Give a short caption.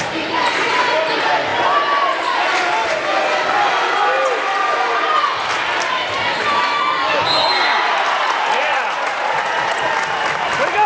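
Basketball bouncing on a hardwood gym floor as it is dribbled during play, with crowd voices running underneath.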